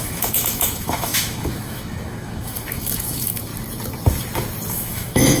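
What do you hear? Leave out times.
Hand mixing shaggy flour-and-water dough in a stainless steel bowl.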